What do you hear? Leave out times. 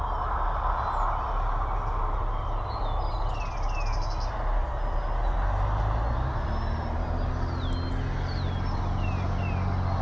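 Small songbirds chirping with short, quick down-sliding calls.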